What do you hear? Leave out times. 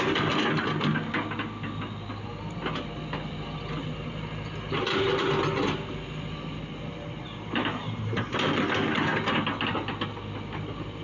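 Tata Hitachi Zaxis 120H excavator running at a steady drone.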